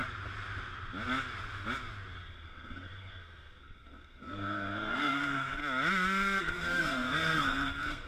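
KTM 125 SX single-cylinder two-stroke motocross engine under hard throttle: its pitch climbs in short repeated runs, drops briefly about four seconds in, then holds at high revs, rising and falling with the throttle.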